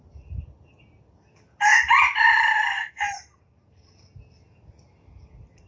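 Red junglefowl rooster crowing once, a single crow of about a second and a half starting a little over a second in.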